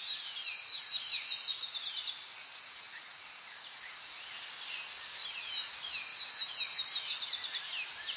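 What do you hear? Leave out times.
Outdoor ambience: a steady high-pitched insect drone with birds chirping in quick repeated trills over it.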